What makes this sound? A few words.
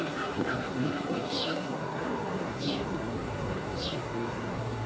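bird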